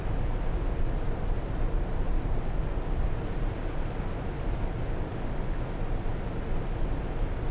Soundscapes > Urban
Subject : Date YMD : 2025 August 11 Early morning : Location : Albi 81000 Tarn Occitanie France. NT5 with a omni capsule (NT5-o). Weather : 24°c ish 60% humidity clear sky, little to no wind (said 10km/h, most locations I was was shielded) Processing : Trimmed and normalised in Audacity.